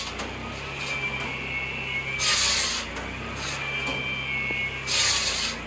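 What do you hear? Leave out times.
Hartnett 13 hp petrol log saw running, its engine humming and its large circular blade whining steadily at high pitch.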